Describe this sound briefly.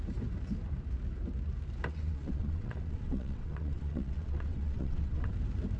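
Inside a car driving through floodwater in rain: a steady low rumble of engine, tyres and water, with scattered sharp ticks of raindrops hitting the car's body and windscreen.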